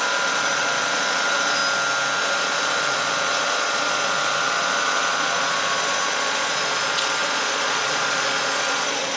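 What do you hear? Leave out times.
Foam-sheet winding machinery running steadily: a hum with several steady whining tones.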